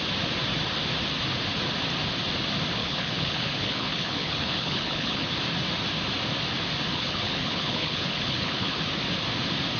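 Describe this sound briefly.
White-water rapids of a rocky stream rushing over boulders: a steady, unbroken hiss of water.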